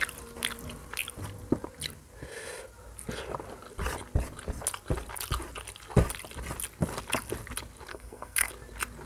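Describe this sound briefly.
Close-miked chewing and wet mouth smacks of a person eating rice and mutton curry, a dense, irregular run of short clicks.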